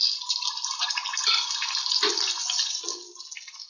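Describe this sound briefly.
Fish pieces frying in hot oil in a kadhai, sizzling and crackling.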